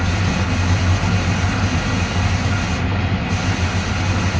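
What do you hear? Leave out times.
Samsung front-loading washing machine taking in water.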